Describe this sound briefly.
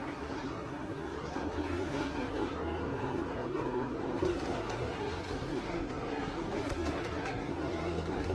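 Mercedes-Benz Citaro G C2 articulated city bus idling at a standstill: a steady, low engine drone.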